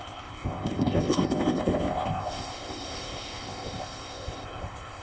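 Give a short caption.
Scuba diver breathing through a regulator, heard underwater through the camera housing.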